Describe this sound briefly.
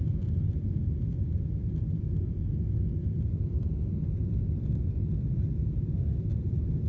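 Cabin noise of a Boeing 777-300ER taking off: its GE90-115B engines at takeoff thrust, heard through the fuselage as a loud, steady low rumble as the airliner leaves the runway and climbs away.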